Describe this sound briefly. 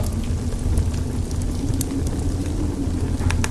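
Fire crackling, with scattered sharp pops, over a steady low rumble.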